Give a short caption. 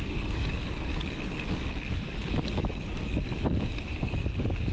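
Wind rushing over a GoPro's microphone, with the rumble and rattle of a mountain bike descending rough dirt singletrack. Scattered clicks and knocks run through it.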